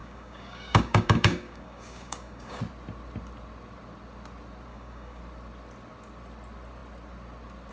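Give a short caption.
A metal utensil knocking and scraping against a glass mixing bowl while avocado mash is stirred, in several short bursts of quick clinks.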